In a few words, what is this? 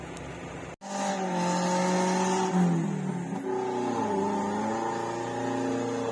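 car engine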